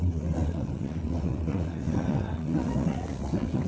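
Passenger train running along the track, a steady low noise of the carriage and wheels on the rails heard from inside the coach.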